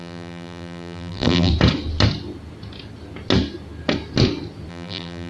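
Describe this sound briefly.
A red-vented bulbul striking its beak against window glass: eight sharp taps at irregular spacing.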